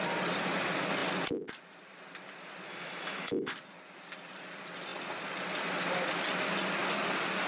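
Two handgun shots fired in an indoor shooting lane, about two seconds apart, each a sharp crack over a steady background hum. After each shot the hum drops away and slowly comes back.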